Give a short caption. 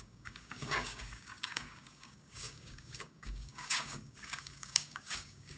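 Slime being squished and stretched by hand: irregular sticky crackles and pops, with soft low thumps as it is pressed and folded.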